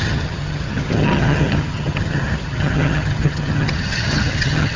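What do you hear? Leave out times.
Wind gusting on the microphone in low rumbles over small waves washing on a calm sandy shore.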